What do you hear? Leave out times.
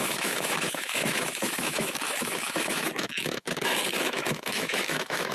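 Latex modelling balloons rubbing and creaking against each other as a light-green 160 balloon is twisted and wrapped around a balloon sculpture: an irregular crinkly rubbing with a few sharper clicks.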